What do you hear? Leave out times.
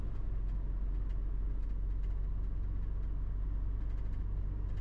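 Mercedes Actros truck heard from inside its cab while driving: a steady low diesel engine drone with road noise and a few light scattered clicks.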